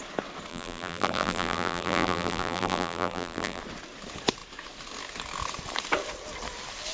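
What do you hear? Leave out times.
Wind buffeting an action camera's microphone along with the rattles and knocks of a mountain bike ridden over rough ground.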